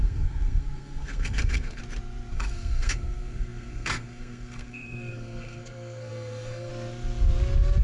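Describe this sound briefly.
Caterpillar 259D3 compact track loader's diesel engine running at a distance, its pitch shifting as it works.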